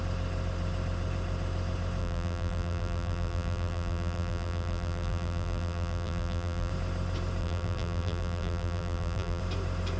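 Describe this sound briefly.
Cat 315C L excavator's diesel engine idling steadily, heard from inside the cab: a deep, even hum with a steady whine above it.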